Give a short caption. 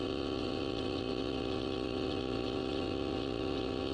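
Craftsman V20 cordless brushless pancake air compressor running steadily, a constant machine hum with no change in pitch, as its battery-driven pump fills the 2.5-gallon tank toward the 125 PSI cut-off.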